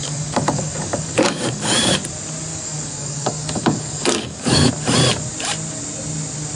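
Bosch cordless drill/driver with a socket spinning out the 10 mm mirror mounting bolts in several short trigger bursts, its motor whine rising and falling in pitch with each pull. A few sharp clicks come between the bursts.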